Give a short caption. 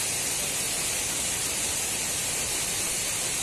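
River waterfall pouring over rock ledges in a churning white-water cascade: a loud, steady rush of falling water.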